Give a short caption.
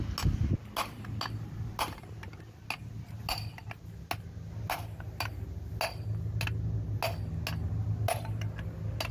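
Hammer blows on a steel punch driving a bearing out of its cast metal housing.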